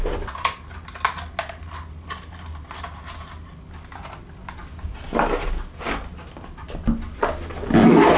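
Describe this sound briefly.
Handling noises from a hard-shell drone carry case and the drone inside it: irregular thunks, clicks and rubbing as the case is opened and the folded drone is taken out.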